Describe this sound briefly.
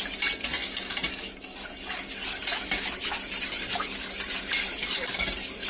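Wire whisk beating and scraping against a stainless steel saucepan, mixing gumbo base into cold water so it won't be lumpy.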